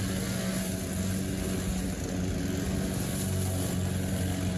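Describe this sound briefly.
Gas string trimmer engine running steadily at working speed.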